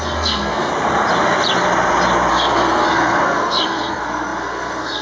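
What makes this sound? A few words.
sparrow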